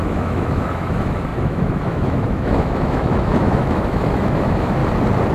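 Wind buffeting the on-bike camera's microphone at riding speed, mixed with the running single-cylinder engine of a Yamaha R15 V3 sport bike and road noise: a steady, dense rumble.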